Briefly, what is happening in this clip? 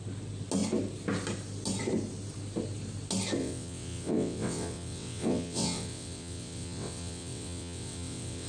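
Beef pieces sizzling in a metal wok as a metal spatula stirs them, scraping and knocking against the pan.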